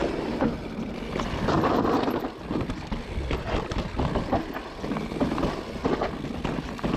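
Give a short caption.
Mountain bike descending a rocky, rooty dirt singletrack: continuous tyre rumble on the dirt, with frequent clattering knocks from the bike as it rolls over rocks and roots.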